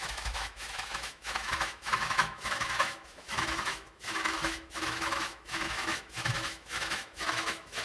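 Soft wheel brush scrubbing a soapy alloy wheel, rubbing back and forth between the spokes in even strokes about twice a second.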